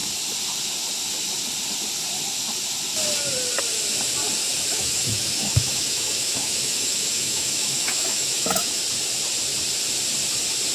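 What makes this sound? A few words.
insects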